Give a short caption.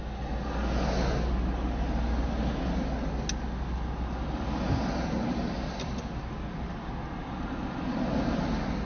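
Road and traffic noise from a car being driven.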